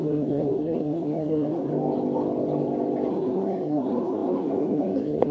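Steady hum of aquarium equipment, most likely the filter or air pump motor, picked up by a camera inside the tank. There is one sharp click a little past halfway.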